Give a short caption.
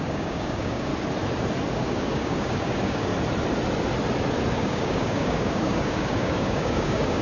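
River water rushing over shallow rapids: a loud, steady rush of fast current.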